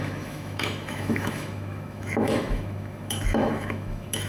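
Metal teaspoon stirring a dry chocolate mug-cake mix of flour, cocoa, sugar and baking powder in a ceramic mug, clinking against the mug's sides a handful of times.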